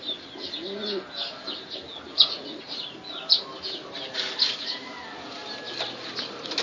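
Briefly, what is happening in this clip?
Caged birds: a steady chatter of many quick, high chirps from small birds.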